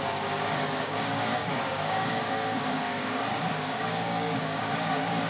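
Rock bouncer buggy's engine held at high revs under full load as it climbs a steep rock face, its tires spinning and smoking on the rock. The pitch stays fairly steady with small rises and dips.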